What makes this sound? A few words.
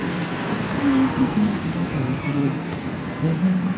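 traffic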